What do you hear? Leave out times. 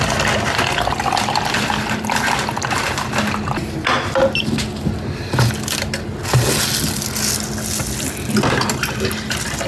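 A bubble tea being made.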